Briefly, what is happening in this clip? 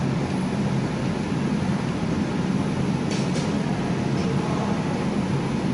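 FQ-FD-600 rotary air filter paper pleating machine running, a loud, steady mechanical noise from its scoring rollers and pleating mechanism.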